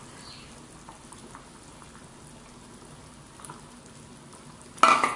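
Pot of tamarind curry simmering on a low flame with faint, steady bubbling. Near the end a short, louder burst of sound cuts in.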